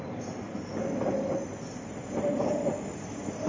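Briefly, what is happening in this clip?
Stadler FLIRT electric multiple unit moving along the station track, its traction drive whining in a tone that climbs in steps, over the rumble of wheels on rail.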